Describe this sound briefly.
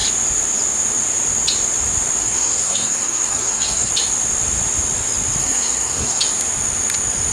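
Great-tailed grackles calling.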